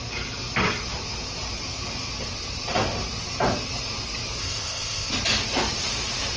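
Four short knocks, the first about half a second in and the loudest, the others spread over the next five seconds, over a steady background hiss.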